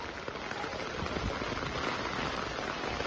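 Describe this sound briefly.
Steady heavy rain falling on the ground and surrounding surfaces, a continuous even hiss.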